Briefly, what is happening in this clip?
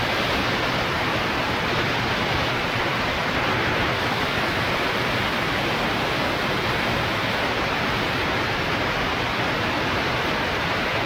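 Zenith CH 650 B light aircraft in flight: a steady rush of airflow and engine noise.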